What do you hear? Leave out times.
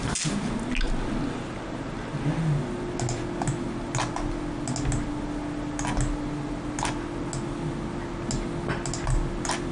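Computer mouse buttons and keyboard keys clicking irregularly.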